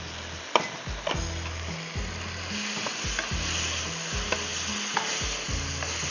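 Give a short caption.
Sliced peppers and beef sizzling in a wok over a high gas flame, stirred with a spatula that clinks and scrapes against the pan.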